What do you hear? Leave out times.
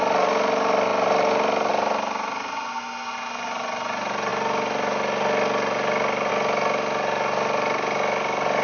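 Sherline vertical mill running.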